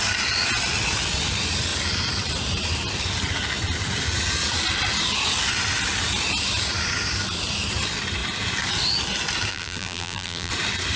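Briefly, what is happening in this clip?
WLtoys K989 mini RC car running on asphalt and passing the camera several times.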